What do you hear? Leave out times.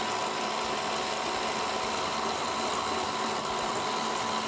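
Electric stand mixer running steadily at a constant speed, its beater turning in a steel bowl to cream butter with egg for biscuit dough.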